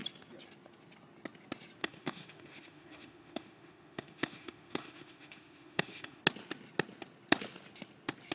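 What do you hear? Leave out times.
Boxing gloves punching focus mitts.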